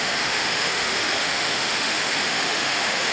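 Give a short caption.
Heavy cyclone rain pouring steadily on trees and ground, a dense even hiss.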